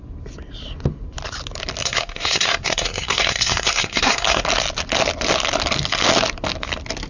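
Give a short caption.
Wrapper of a 2021 Bowman baseball card pack being torn open and crinkled.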